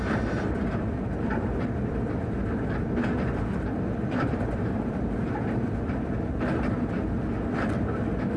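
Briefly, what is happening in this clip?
Cab noise of a Czech class 363 electric locomotive under way: a steady rumble of wheels on rail and running gear.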